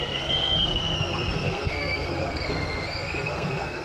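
A long, high-pitched squeal: one steady tone that glides slowly down in pitch in a couple of small steps over about five seconds, above a low background noise.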